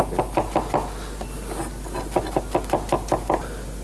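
Chef's knife chopping mushroom stems on a wooden cutting board: quick, even knocks of the blade on the board, about five a second. The chopping stops for about a second in the middle, then resumes.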